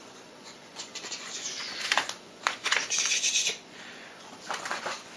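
A cat's paws and claws scrabbling and scratching on a rug as it chases a laser-pointer dot, in short irregular bursts.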